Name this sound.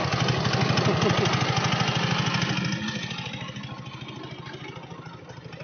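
go-kart engine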